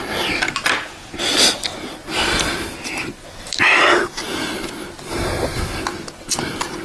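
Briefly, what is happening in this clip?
Close-up eating sounds: spoons clicking against china bowls and a glass cup, soup being sipped and slurped, and breathing between mouthfuls.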